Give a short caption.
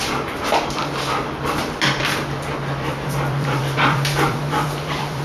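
German Shepherd panting in short, irregular breaths, over a steady low hum.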